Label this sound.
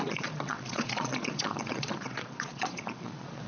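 chewing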